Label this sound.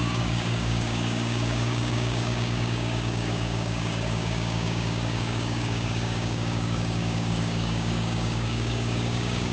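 tractor engine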